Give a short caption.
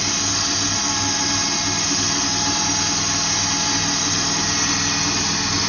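Converted Titan TM20LV CNC mill (a G0704/BM20 clone) milling billet aluminium with an end mill on a full-depth three-flute clean-up pass: steady spindle whine mixed with the hiss and chatter of the cut.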